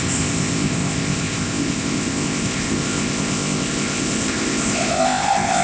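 Diesel locomotive of a passenger train approaching the platform: a steady low rumble that grows gradually louder. A few short high tones come in near the end.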